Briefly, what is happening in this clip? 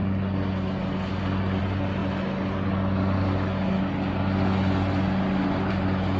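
John Deere LX172 riding lawn mower's single-cylinder Kawasaki engine running steadily at mowing speed while it cuts grass, a constant drone with an even whirring hiss from the mower deck.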